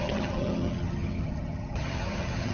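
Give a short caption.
A car's engine running as the car rolls slowly forward, growing steadily louder.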